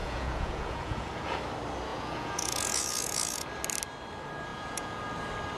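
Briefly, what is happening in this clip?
Click-pawl ratchet of a Hardy Ultralite CC 1000 fly reel buzzing in several short bursts as line runs on the reel.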